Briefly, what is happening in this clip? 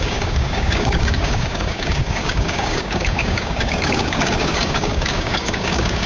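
Engine of a small quad bike running while being ridden, mixed with heavy wind rumble on the phone's microphone.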